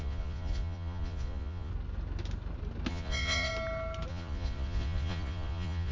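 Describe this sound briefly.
Diesel engine of a Thaco truck overloaded with acacia logs, pulling slowly and steadily under heavy load, a low rumble with scattered cracks and clicks.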